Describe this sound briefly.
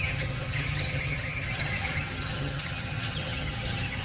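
A9 Pro quadcopter's propellers buzzing steadily as it hovers, over a low rumble.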